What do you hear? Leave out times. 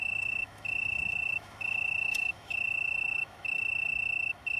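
Male Italian tree cricket (Oecanthus pellucens) singing.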